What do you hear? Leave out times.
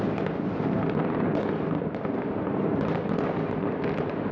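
Many fireworks going off at once from all over a city: a continuous, dense crackle of overlapping bangs and pops, with no let-up.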